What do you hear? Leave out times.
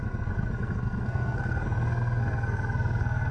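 Dual-sport motorcycle engine running steadily while riding a dirt trail, its rapid firing pulses continuous with small shifts in revs.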